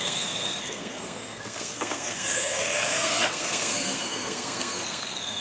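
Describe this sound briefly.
Radio-controlled monster trucks racing on concrete: their motors whine high, rising and falling in pitch as the trucks speed up and slow, over tyre noise, with a few sharp knocks as they land off the ramps.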